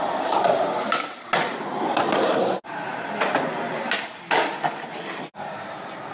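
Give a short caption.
Skateboard wheels rolling on concrete, with many sharp clacks of the board popping and landing on and around a kicker ramp and a flat rail. The rolling sound breaks off abruptly several times where clips are cut together.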